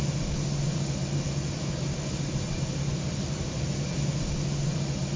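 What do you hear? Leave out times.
Airbus A320 flight-deck background noise: a steady rushing noise with a constant low hum beneath it.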